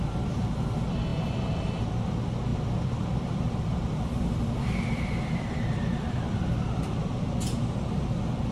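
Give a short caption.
Steady low rumble and hum of electric trains standing at a station platform, heard from inside a passenger car.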